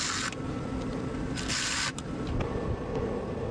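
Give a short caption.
Power ratchet run in four short bursts of hissing whirr, loosening the bolts on a hybrid battery pack's metal bracket, over a steady low rumble.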